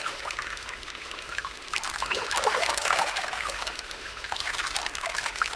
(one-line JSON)
{"title": "river Drava, Loka - stone and river", "date": "2015-05-31 16:05:00", "description": "new (from winter 2015) artificial water canal in the old river bed, rapids flow, river waves", "latitude": "46.48", "longitude": "15.76", "altitude": "233", "timezone": "Europe/Ljubljana"}